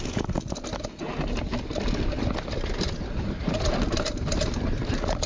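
Mountain bike descending a rough dirt forest singletrack: a steady low wind rumble on the microphone, with frequent rattles and knocks from the bike and its mount as it runs over roots and rocks.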